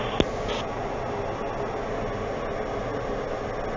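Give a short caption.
Steady hiss of the PC-12NG's cabin noise, turboprop and airflow, heard through the headset intercom feed on final approach.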